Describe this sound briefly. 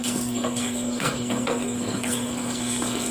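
Eating sounds.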